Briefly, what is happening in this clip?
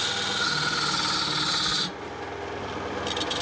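A couple of knocks from a hatchet splitting firewood on a chopping block.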